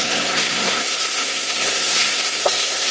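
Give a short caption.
Ginger paste sizzling in hot oil in a kadai as it is stirred and fried lightly, a steady hiss.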